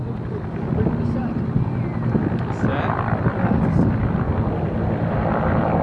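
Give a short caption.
Helicopter flying overhead.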